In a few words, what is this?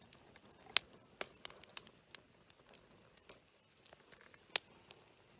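campfire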